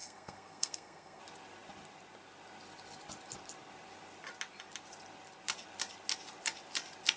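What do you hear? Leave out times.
Kitchen knife chopping vegetables on a wooden cutting board.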